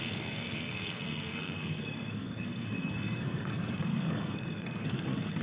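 Motor scooters and motorcycles riding past in a steady stream, a continuous mix of small engines running.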